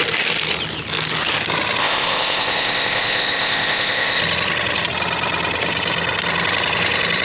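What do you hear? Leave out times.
Plastic bag crinkling and water splashing as minnows are tipped into a plastic minnow bucket.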